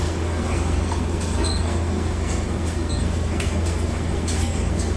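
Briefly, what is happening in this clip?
A boning knife cutting and scraping through a pork leg along the bone, heard as faint scattered clicks and scrapes over a steady low machine hum.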